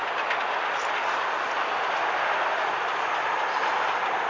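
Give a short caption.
Steam-hauled passenger train running along the line.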